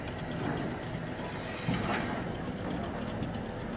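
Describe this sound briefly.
Diesel engine of a Volvo wheel-loader log handler running under load, with knocks and clatter of logs in its grapple being set onto a log deck.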